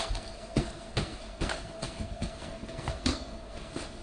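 A toddler's footsteps and thumps on foam play mats and soft climbing blocks, irregular, with a louder thud near the end, over a faint steady hum.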